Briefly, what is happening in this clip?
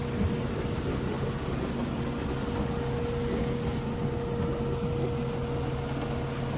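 Diesel engine of an Ajax self-loading concrete mixer running steadily while the mixer discharges concrete down its chute.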